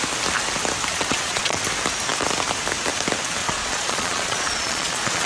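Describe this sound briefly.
Steady rain, with frequent sharp drop hits on an umbrella overhead.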